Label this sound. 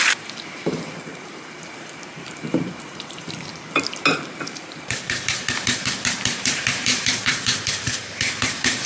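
cooking utensil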